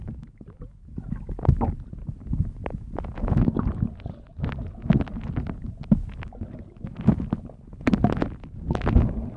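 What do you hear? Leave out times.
Muffled water churning and gurgling around a camera held underwater, with irregular thumps and surges from the water moving against it.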